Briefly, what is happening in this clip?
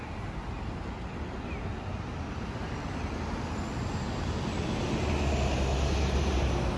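City street traffic.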